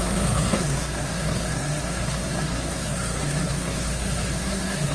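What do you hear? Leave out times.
Wood splitter's engine running steadily.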